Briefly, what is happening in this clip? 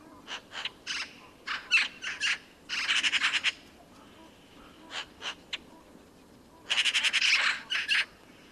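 Eurasian magpies chattering.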